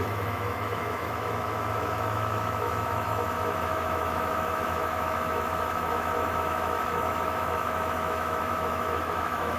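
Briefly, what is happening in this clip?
KitchenAid stand mixer motor running steadily with a whine made of several steady tones.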